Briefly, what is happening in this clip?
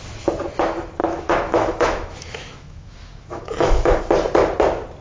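Quick clusters of sharp taps on a hard surface, four to six at a time with short pauses between, as of hurried writing.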